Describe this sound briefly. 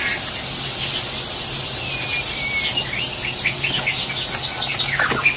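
Several birds calling over a steady high insect drone.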